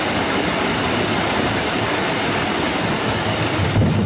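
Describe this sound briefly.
Steady rush of water pouring over a small river weir.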